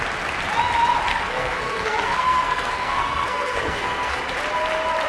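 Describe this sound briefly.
Concert audience applauding steadily, with scattered voices whooping and cheering over the clapping.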